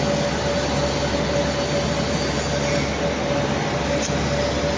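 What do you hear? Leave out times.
Steady machine drone: an even noise with a constant mid-pitched tone and a low hum underneath, unchanging throughout.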